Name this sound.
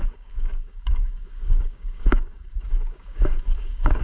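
wind noise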